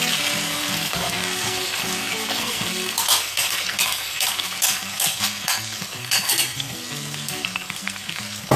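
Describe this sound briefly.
Hot vegetable oil sizzling in a frying pan as beaten egg is poured onto sliced bell pepper.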